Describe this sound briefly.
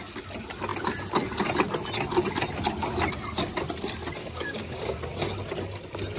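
Hand-operated water pumps of a rubber-duck race being worked fast, a dense, uneven clatter of clicks and clacks from the pump handles.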